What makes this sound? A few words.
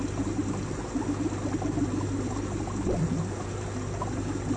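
aquarium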